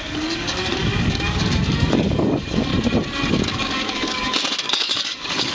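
The EQUAD 2000-watt electric transport's motor whines and rises in pitch as it pulls away and speeds up. Wind and tyre noise from the moving ride run under it.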